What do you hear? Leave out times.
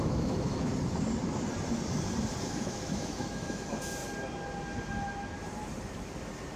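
InterCity 125 High Speed Train drawing into a station.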